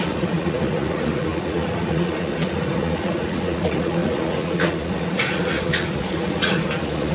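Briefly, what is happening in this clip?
A metal ladle scrapes and knocks against a steel wok as a chicken curry is stirred: scattered clinks.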